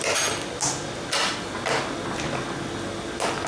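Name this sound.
slime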